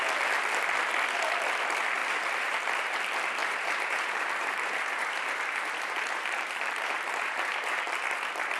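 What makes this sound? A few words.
applause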